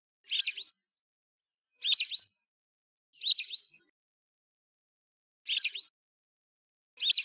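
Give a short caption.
Whistling duck (belibis) lure calls: short, high whistled calls in quick runs of several.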